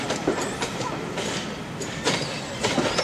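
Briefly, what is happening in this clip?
Passenger coaches rolling away over station pointwork, wheels clicking and clacking over the rail joints and crossings in an irregular run.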